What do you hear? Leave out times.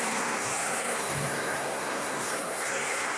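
Electric 1/10-scale touring cars with 17.5-turn brushless motors lapping a track. Their high motor whines rise and fall again and again as they accelerate and brake through the corners.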